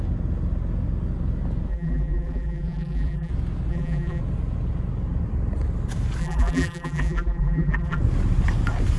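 Steady low rumble of a car, heard from inside the cabin. About six seconds in, a hiss and a few short high chirps join it.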